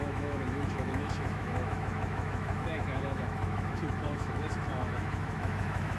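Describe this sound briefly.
Tow truck's engine running steadily with a deep, even low hum, while voices talk in the background.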